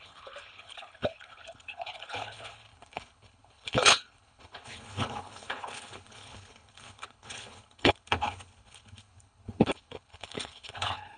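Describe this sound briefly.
Outdoor cooking sounds. A spatula scrapes batter across a metal baking pan in quick strokes.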